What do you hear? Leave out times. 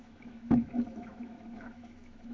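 Outrigger canoe under paddle: water rushing along the hull.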